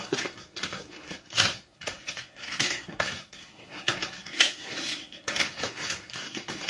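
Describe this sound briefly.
Plastic TrackMaster toy engines and cars clattering and clicking against each other and the tabletop as they are set down and shuffled around.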